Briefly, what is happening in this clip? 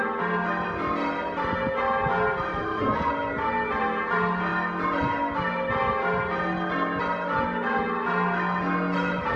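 A ring of church bells being change rung in the tower: a steady, even stream of bell strikes in shifting order, the notes stepping through repeating descending patterns.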